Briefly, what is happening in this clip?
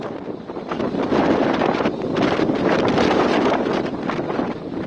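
Wind buffeting the microphone in heavy, uneven gusts.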